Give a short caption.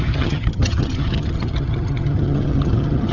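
Wind rushing over the microphone and tyre noise from a mountain bike riding along a paved road, with scattered small clicks.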